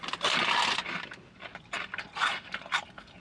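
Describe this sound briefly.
Crinkling and rustling of a Hot Cheetos bag and sandwich wrapper being handled.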